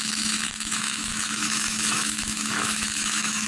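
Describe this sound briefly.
Stick (MMA) welding arc from a 2.5 mm rod electrode burning steadily on 4 mm flat steel: a continuous crackling sizzle with a steady hum underneath. The current is turned down a little from 100 A because the plate is already warm from the first side.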